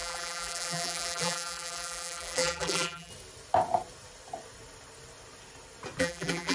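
Onions in oil sizzling in a stainless steel pot just after a little water and salt go in. About two and a half seconds in, a steel lid clangs down onto the pot and the sizzle drops away. Near the end come a few quick metallic clinks of the steel lids being handled.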